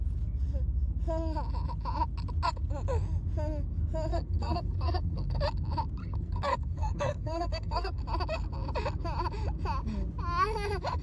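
A baby laughing in short, repeated bursts of giggles, with a louder, higher squeal of laughter near the end, over a steady low rumble.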